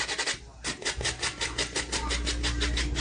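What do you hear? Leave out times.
A hand nail file rasping across a fingernail in quick back-and-forth strokes.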